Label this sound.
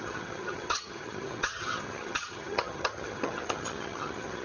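hand tool tapping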